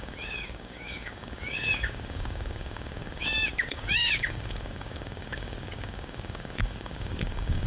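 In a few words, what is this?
baby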